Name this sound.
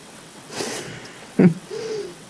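duckling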